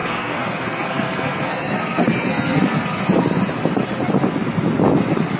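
Giant pendulum ride with its spinning gondola swinging through a high arc: a steady rushing noise, joined about two seconds in by a run of short sharp sounds, several a second.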